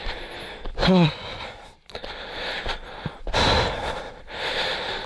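A man panting hard after a steep uphill climb on foot: loud, heavy breaths about one a second, with a short voiced groan about half a second in.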